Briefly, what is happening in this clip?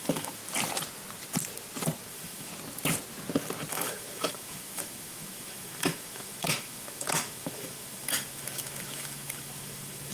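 Hands squeezing, folding and poking a glossy white slime, making irregular sharp clicks and pops as air pockets in it burst. The slime is very clicky.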